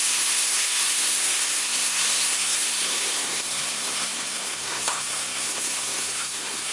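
Sauce poured into a hot frying pan over a cabbage-and-egg omelette, hitting the pan and sizzling loudly at first, then slowly dying down to a gentler simmering sizzle.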